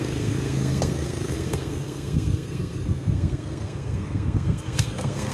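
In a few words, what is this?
engine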